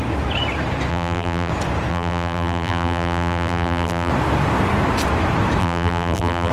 Ave Tunnel, New York, NY, USA - A bird singing in the United Nations front garden.
A bird is singing on top of a tree in the United Nations Headquarters front garden amidst the sound of traffic.
United States